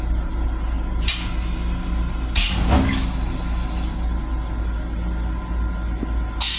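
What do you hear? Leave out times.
Flush cycle of an M7 railcar toilet: short hissing spurts into the stainless-steel bowl.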